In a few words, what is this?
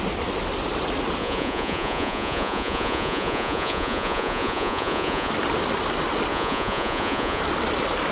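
river rapids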